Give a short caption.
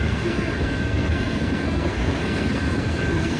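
Freight cars (tank cars and covered hoppers) rolling past at speed: a steady loud rumble of steel wheels on rail with rhythmic clickety-clack over the rail joints. A thin steady high-pitched tone runs over it.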